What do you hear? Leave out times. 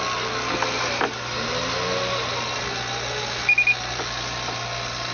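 Refrigeration vacuum pump running steadily while it evacuates an air-conditioning line set, the system pulled down to around 330 microns.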